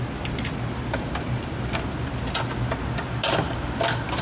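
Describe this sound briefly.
Irregular metal clicks, clinks and knocks from tools and parts being handled while a transmission is worked into place under a vehicle.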